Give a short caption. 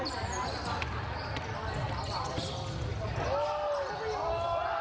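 Basketball game in a large sports hall: a basketball bouncing on the court amid players' indistinct shouts, all echoing in the hall.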